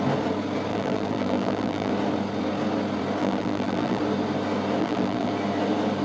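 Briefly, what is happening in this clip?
Electric dough sheeter's motor and rollers running with a steady hum as dough is fed through the rollers, with a few faint clicks.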